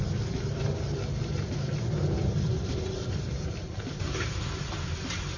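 Steel wool scrubbing an aluminium pan lathered with foaming detergent: a steady rasping rub, with a few sharper scrapes in the second half, over a low rumble.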